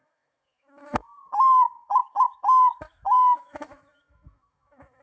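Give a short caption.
Zebra dove (perkutut bangkok) cooing.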